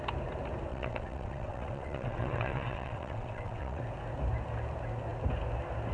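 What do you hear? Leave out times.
A plastic squeegee scraping over vinyl film and the big vinyl sheet and its paper backing rustling as they are handled, with scattered light clicks, over a steady low outdoor rumble.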